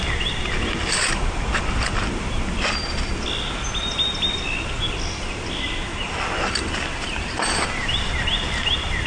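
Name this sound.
bird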